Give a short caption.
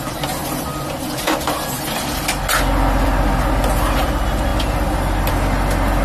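Wooden spatula tapping and scraping in a non-stick frying pan while onions, garlic and spices are stirred in oil.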